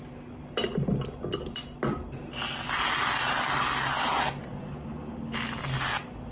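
Aerosol whipped cream can spraying cream onto a drink: a steady hiss of about two seconds, then a shorter spurt and a brief puff near the end. A few sharp clicks and knocks come before the first spray.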